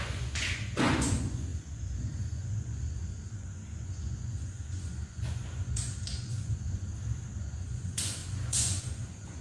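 Several brief rustling swishes from kittens batting at a tinsel toy and a plastic bag, the loudest near the end, over a low steady hum.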